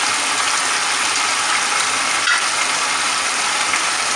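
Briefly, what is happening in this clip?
Mutton pieces sizzling steadily as they fry in a pot, with a few short clicks scattered through.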